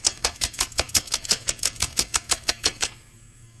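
Rapid, evenly spaced ticking, about seven sharp clicks a second, over a steady low background; the ticking stops about three seconds in.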